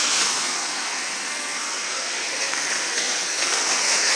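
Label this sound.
rain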